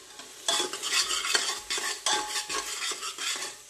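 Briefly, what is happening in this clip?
A metal ladle stirring and scraping masala in an aluminium pressure cooker, clattering against the metal pot over the sizzle of spices frying in hot mustard oil.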